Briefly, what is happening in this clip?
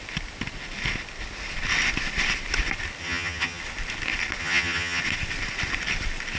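Mountain bike rolling along a dirt singletrack: tyres rumbling on the trail.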